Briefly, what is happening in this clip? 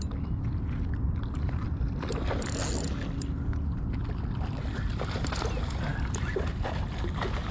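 Steady wind rumble on the microphone, with scattered short clicks and small water splashes as a hooked fish is played at the surface on a spinning rod and reel.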